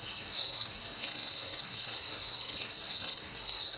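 A cricket chirping steadily outdoors: short, high, trilling chirps, about two a second. A few faint, brief falling chirps sound underneath.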